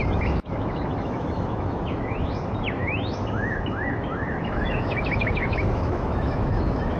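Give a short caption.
Forest nature ambience: birds chirping in short repeated calls over a steady rushing noise, with a steady high-pitched drone.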